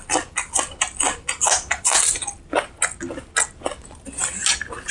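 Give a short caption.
Close-miked eating by hand: chewing with many quick, irregular wet mouth clicks and smacks, along with fingers mixing and scooping rice on a plate.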